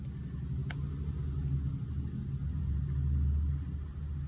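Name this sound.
rumble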